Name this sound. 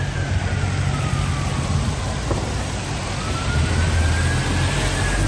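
siren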